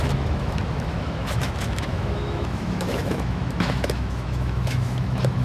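Cardboard cartons being slit open with a box cutter and handled, with plastic flour packets crinkling: a run of sharp scrapes and clicks over a steady low rumble.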